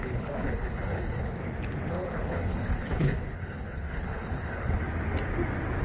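Steady city street noise with low traffic hum and faint voices in the background. A single sharp thump a little past three seconds in is the loudest sound.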